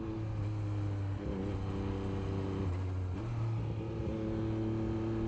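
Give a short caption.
A 2024 Yamaha MT-09's three-cylinder engine accelerating, heard from the rider's seat.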